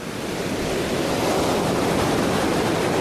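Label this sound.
background noise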